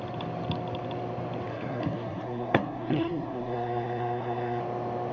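A steady mechanical hum of several even tones, with a few sharp knocks and clicks from a knife cutting fish steaks on a wooden board and the pieces being handled on a plate. The loudest knock comes about two and a half seconds in.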